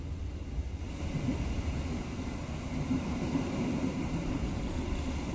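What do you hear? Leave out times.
Passenger train running, heard from inside the coach: a steady low rumble.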